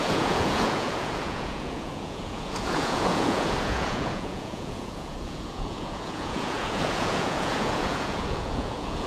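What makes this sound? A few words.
ocean waves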